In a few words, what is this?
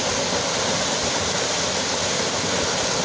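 waterfall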